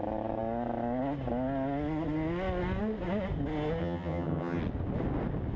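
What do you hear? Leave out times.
KTM 150 XC two-stroke single-cylinder dirt bike engine under way on a motocross track, revving up and down, its pitch climbing and dropping again and again, with wind noise on the helmet microphone.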